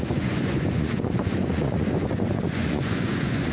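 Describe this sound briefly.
Steady wind noise on the microphone, with sea surf breaking on the beach.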